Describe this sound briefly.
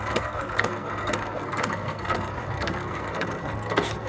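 1919 Hercules Model E 3 hp hit-and-miss stationary gas engine running on its governor.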